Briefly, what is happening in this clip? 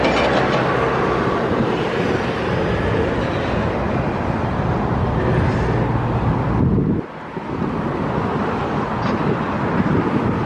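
Canadian Pacific double-stack intermodal freight train rolling past.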